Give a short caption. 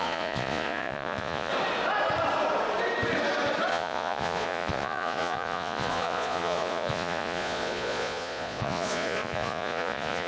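A basketball being dribbled and bouncing on an indoor sport-court floor during a game.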